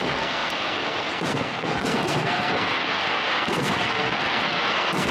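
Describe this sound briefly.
Fireworks display: aerial shells bursting in many sharp bangs, one after another, over a dense, continuous crackle that runs without pause.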